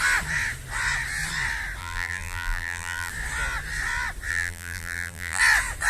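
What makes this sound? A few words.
crow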